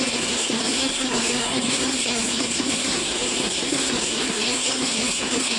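Many tappeta frame drums beaten fast by hand all together, with dancers' ankle bells, making a dense, steady clatter.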